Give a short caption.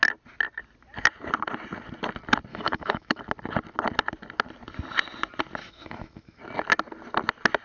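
Irregular close clicks and knocks of an action camera being handled, mixed with water splashing right at the microphone.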